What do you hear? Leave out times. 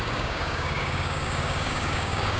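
Honda CB500X's parallel-twin engine running steadily while the motorcycle rides along, with an even rush of wind and road noise over it.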